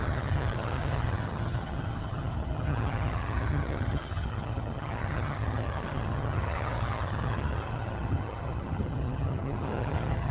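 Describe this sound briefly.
Road traffic passing below on a wet, snowy road.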